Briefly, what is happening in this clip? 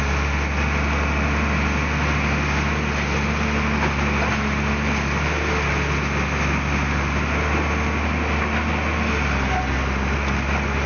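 Mitsubishi excavator's diesel engine running steadily at working revs while the hydraulics move the boom and bucket.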